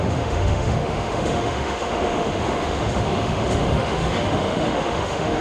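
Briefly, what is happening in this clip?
A train passing through a railway level crossing.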